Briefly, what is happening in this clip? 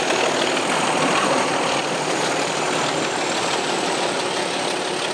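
Diesel locomotive working a train, heard from an open carriage window, its engine running steadily under wheel-on-rail noise and wind.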